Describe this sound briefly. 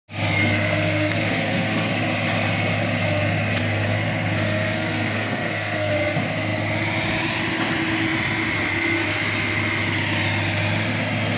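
Tracked excavator's diesel engine running steadily as it clears forest ground. A constant low drone carries some wavering higher tones over it.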